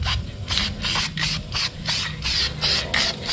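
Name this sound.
spray can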